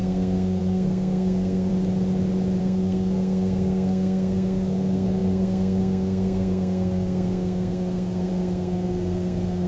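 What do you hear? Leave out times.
Magni M24 gyrocopter's engine and pusher propeller droning steadily in flight, a dull, muffled hum with a strong low tone and little high sound. The pitch dips slightly late on.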